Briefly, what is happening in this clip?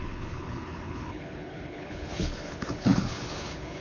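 A nylon sleeping bag rustling, with soft thumps as it is pulled out and spread. Under it runs a steady mechanical hum.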